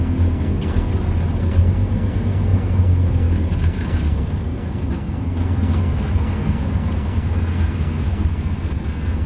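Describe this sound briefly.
On-board sound of a Scania N230UD OmniCity bus under way: its Scania DC9 five-cylinder diesel runs with a steady low drone, with road noise and interior rattles over it.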